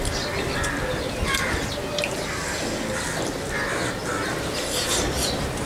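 Crows cawing over and over, the calls often coming in pairs, with a few sharp clicks in between.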